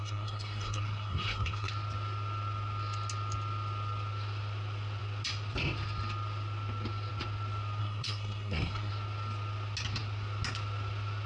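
Sharp metallic clicks from a ratcheting torque wrench as the vice hold-down bolts are tightened to 50 Nm, about ten scattered irregularly over a steady low hum.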